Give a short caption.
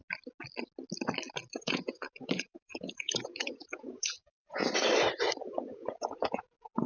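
Close-miked chewing of a mouthful of dal and rice mixed with crispy fried shoestring potato.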